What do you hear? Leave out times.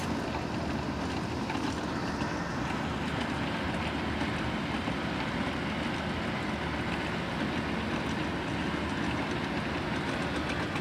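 Blacksmith's forge running with a steady rushing noise while steel heats in the fire.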